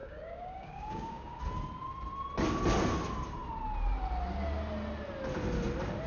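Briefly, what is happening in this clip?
Emergency vehicle siren wailing.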